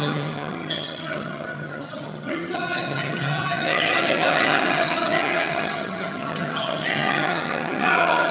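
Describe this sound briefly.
Basketball game in a large gym: the ball bouncing on the hardwood court, sneakers squeaking, and players and spectators calling out, echoing in the hall.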